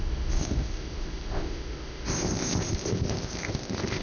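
Pine sap burning on the tip of a stick in a campfire flame, giving faint, irregular crackling. About two seconds in the sound turns brighter and hissier, with denser crackles.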